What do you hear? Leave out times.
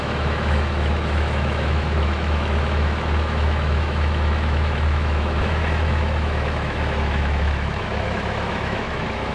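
John Deere compact tractor's diesel engine running steadily.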